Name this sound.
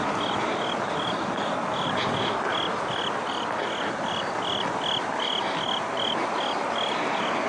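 insect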